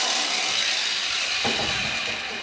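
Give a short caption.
Angle grinder grinding on a welded steel exhaust pipe.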